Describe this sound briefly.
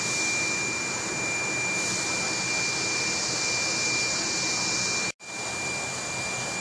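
Steady industrial machinery noise: a loud, even rush with a constant high whine.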